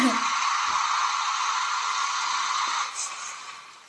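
Small hatchback car driving along under acceleration, a steady rushing of engine and road noise heard through a television's speaker, fading away after about three seconds.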